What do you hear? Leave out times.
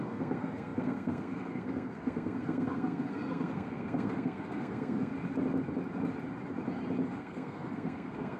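E501-series electric train running along the track, heard from inside the cab: a steady rumble of wheels on rail with the clickety-clack of rail joints.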